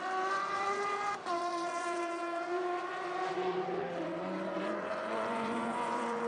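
Race car engine accelerating hard out of a corner, its pitch climbing and then dropping sharply at gear upshifts, about one and a half seconds in and again near the end.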